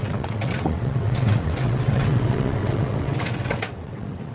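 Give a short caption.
Plastic clicking and crackling as the LED TV's back cover is lifted off and handled, over a steady low hum.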